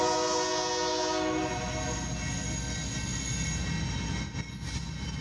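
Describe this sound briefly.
Union Pacific freight train passing: the lead diesel locomotive's air horn sounds six blasts, the last three loudest and the final one the longest, over the steady rumble of the locomotive engines and rolling wheels.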